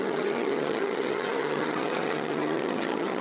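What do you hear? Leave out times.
Late model stock cars racing on an oval, their V8 engines running together in a loud, steady drone whose pitch wavers up and down as the cars come around.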